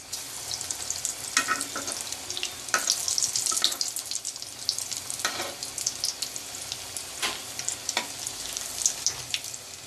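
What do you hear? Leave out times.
Egg-and-breadcrumb-coated potato chops (aloo chop) deep-frying in hot oil in a karahi: a steady sizzle with frequent small crackling pops.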